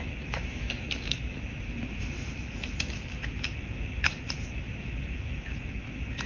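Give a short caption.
Scattered light clicks and ticks of small items such as polish bottles being handled on a table, over a steady low rumble.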